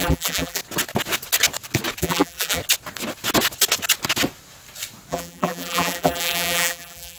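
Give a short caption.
Hands working upholstery pattern material.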